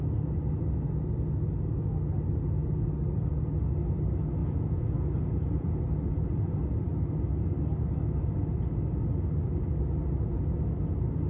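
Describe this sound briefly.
Steady low rumble of airflow and engines inside the cabin of an Airbus A320-214 in flight, with a faint steady whine above it.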